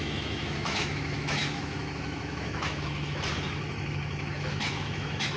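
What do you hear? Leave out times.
Intercity passenger train rolling slowly past, its wheels clacking over the rail joints.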